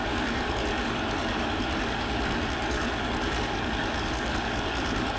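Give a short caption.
Milling machine running a large fly cutter fitted with a TNMG434 carbide insert, taking a facing cut across a metal plate: a steady, even machining noise of motor, spindle and cutting.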